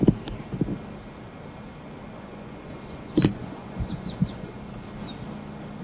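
Knocks from handling a hand-held analogue camcorder, the sharpest about three seconds in, over a steady low hum. In the middle a small bird chirps a quick run of high, sweeping notes.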